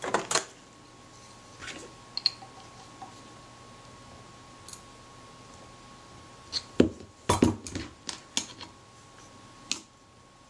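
A steel screwdriver clicking, tapping and scraping against the small metal body of a Braun Paxette camera as it is prised at the body to free the top plate. The taps are scattered at first, then come in a quick cluster of sharper metallic clicks about seven seconds in.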